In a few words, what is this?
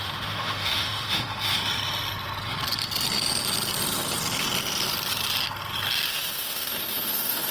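wood lathe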